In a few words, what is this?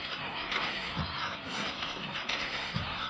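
printer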